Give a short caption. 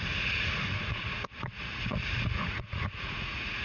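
Wind rushing over the camera microphone during flight under an open parachute canopy.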